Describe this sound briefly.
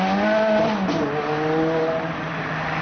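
Performance car engines revving and accelerating away one after another, each climbing in pitch through the gears with short drops at the shifts. The sound changes abruptly from one car to the next several times.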